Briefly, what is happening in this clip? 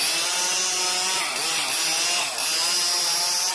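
HPI Baja RC car's 28.5cc two-stroke petrol engine running hard, its pitch rising and falling again and again as the throttle is opened and closed.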